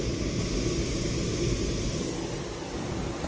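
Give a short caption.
Steady rushing water of a small waterfall, an even noise with no breaks.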